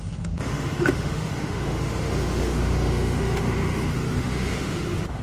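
Sugarcane juice crusher machine running as cane is fed through it, a dense mechanical grinding noise that starts about half a second in, with a sharp crack about a second in.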